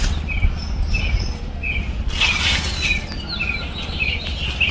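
Small birds chirping in the trees, one short chirp repeating about twice a second with a few higher calls mixed in, over a low steady rumble of wind on the microphone.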